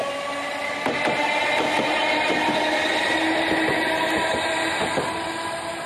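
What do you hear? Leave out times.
Chikuho Electric Railway 3000 series articulated car passing at close range.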